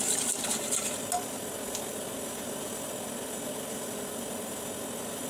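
A wire whisk scraping a few strokes around a stainless-steel saucepan of thin flour-and-sugar batter, then a single metallic clink about one and a half seconds in as it is set down against the pan. After that only a steady rushing noise remains.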